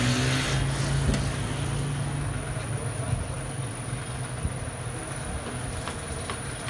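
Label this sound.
traffic hum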